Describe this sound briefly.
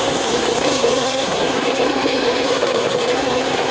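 FEVE metre-gauge diesel locomotive hauling a freight train, its engine running and growing steadily louder as it draws near.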